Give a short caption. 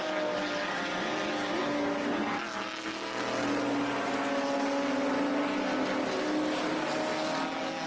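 Several race cars' engines running at speed through a road-course section, their overlapping notes rising and falling as they accelerate and lift. The engine sound is loud throughout.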